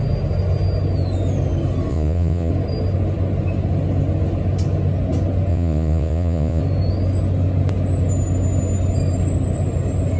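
Articulated city bus heard from inside at the bendy joint: a steady low engine drone and rumble. Over it come faint high-pitched squeals that slide in pitch, and a few sharp clicks about halfway through, the noises of the articulation section.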